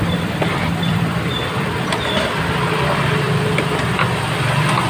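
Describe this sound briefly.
Mitsubishi Mirage's three-cylinder engine idling with a steady low hum, with a few faint clicks from hands working at the wiring behind the dashboard.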